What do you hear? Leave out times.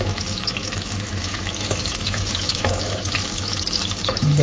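Corn pakoras (battered corn fritters) deep-frying in hot oil in a kadhai, a steady crackling sizzle. A few clicks of a metal spatula come through as the fritters are turned in the oil.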